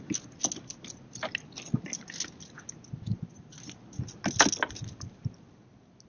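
Close handling noise as a speckled trout is unhooked by hand from a chartreuse soft-plastic lure: a run of small clicks, light metallic jingles and rustles of cloth and line, with a louder cluster of clicks about four and a half seconds in.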